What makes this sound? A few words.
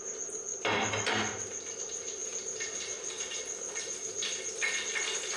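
cricket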